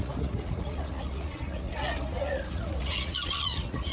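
A chicken clucking, with a louder burst of calls about three and a half seconds in, over a steady low rumble and faint voices.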